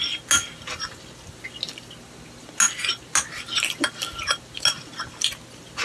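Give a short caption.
Metal spoon clinking and scraping against a plate while eating: a string of sharp, ringing clinks.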